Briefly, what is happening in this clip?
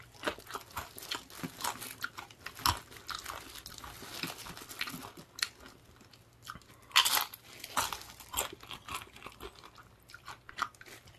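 Tortilla chips crunched and chewed close to the microphone, in irregular bursts of sharp crunches.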